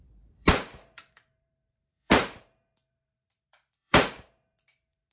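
Kuzey M1911 blank-firing pistol fired three times, about a second and a half to two seconds apart. Each shot is a sharp, loud crack followed by a brief metallic ring, with a few small clinks in between.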